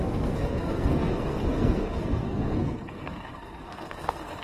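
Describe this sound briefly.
Wind rushing over a helmet camera's microphone while a mountain bike rides over a dirt forest trail, with scattered knocks and rattles from the bike.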